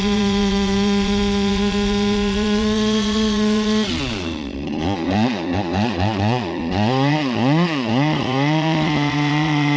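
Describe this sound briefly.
Stihl MS 462 single-cylinder two-stroke chainsaw running at full throttle, cutting rounds from a log.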